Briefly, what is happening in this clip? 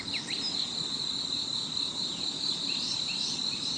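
An insect trilling steadily in a fast, unbroken, high-pitched pulse.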